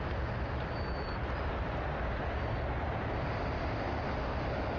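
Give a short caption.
Strong wind buffeting the microphone: a loud, steady rumble and hiss.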